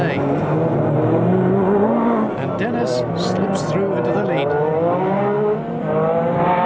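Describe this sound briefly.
Rallycross race cars' engines revving hard, the pitch climbing and dropping repeatedly through gear changes and corners, with sharp crackles.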